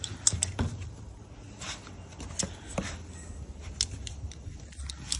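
Scattered light taps and clicks of a puppy's paws and claws on deck boards and its nose bumping the phone, about eight in all, over a steady low rumble.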